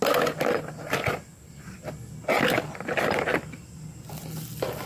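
Carded plastic blister packs of diecast cars being handled and set down: a run of short crinkles and clicks, the loudest in the first second and around the third second.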